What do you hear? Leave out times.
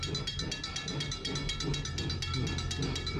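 Railroad crossing bell ringing rapidly and steadily while the signals flash and the gates are down.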